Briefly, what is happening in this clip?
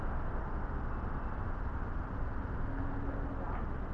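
City street traffic.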